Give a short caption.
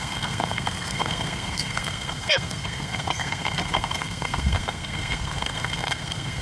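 Green parakeets moving about a nest in a hollow tree stump: light scattered clicks and taps.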